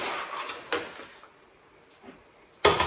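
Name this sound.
food scoop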